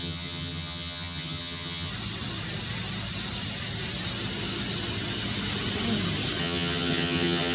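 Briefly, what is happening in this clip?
Outdoor ambience: a steady low rumble.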